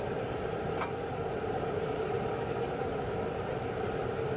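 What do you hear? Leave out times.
Chicken pieces deep-frying in a large wok of bubbling oil over a gas burner: a steady sizzle and burner roar.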